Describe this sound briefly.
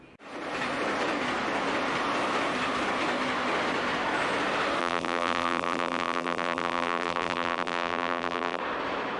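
Tokyo Metro 6000 series electric train running past.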